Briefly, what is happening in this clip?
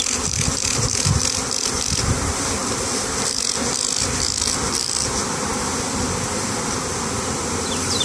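A honey bee swarm buzzing steadily all around.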